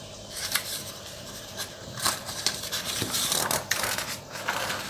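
Sheets of paper rustling and sliding as a page of handwritten notes is moved and replaced by the next, with a few sharp clicks and scrapes scattered through it.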